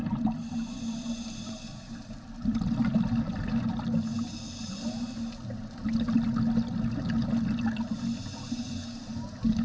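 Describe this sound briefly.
Underwater sound of a scuba diver's regulator.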